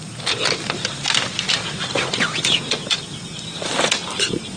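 Tent poles clicking and knocking as they are joined and fitted into the frame's central hub. The clicks come irregularly, about a dozen sharp ones, with a few louder knocks near the start and the end.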